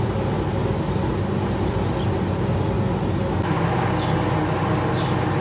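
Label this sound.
cricket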